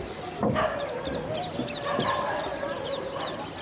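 Birds giving quick, high descending chirps, two or three a second, over a long held tone that lasts about three seconds. A sharp knock about half a second in is the loudest moment.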